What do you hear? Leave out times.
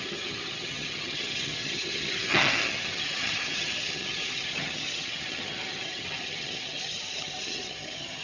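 Baldwin-built NSW 59 class steam locomotive 5917 with steam hissing from it steadily. A few short sharp knocks cut through the hiss.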